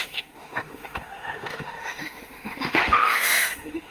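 Grapplers breathing hard and straining as they wrestle, with short knocks and rubs of bodies on the tatami mats. A long, hissing breath comes about three seconds in.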